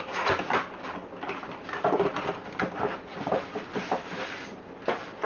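Cardboard box being handled and turned over on a desk mat: irregular taps, rustles and scrapes of cardboard, with a longer scraping rustle about three and a half seconds in.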